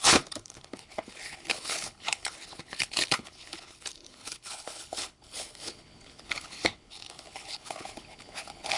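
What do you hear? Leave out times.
Plastic blister packaging and cardboard being torn open and crinkled by hand: an irregular run of crackles and rips.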